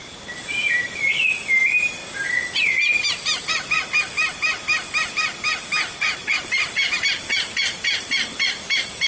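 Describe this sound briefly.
Birds singing: a warbling phrase of short notes repeated several times.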